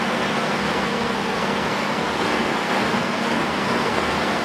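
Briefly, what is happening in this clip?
Large 500 kVA diesel generator set running steadily under test, a loud, even machine drone with fixed hum tones.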